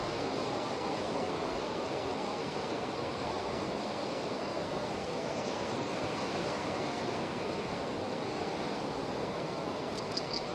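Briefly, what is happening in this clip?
Ocean surf breaking on a rocky shore below the cliffs: a steady wash of noise.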